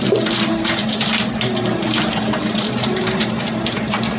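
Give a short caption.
A pot of water boiling on the stove over a steady low hum.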